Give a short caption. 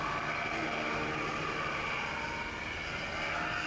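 Ultralight trike engine droning steadily and fading away into the distance after passing close.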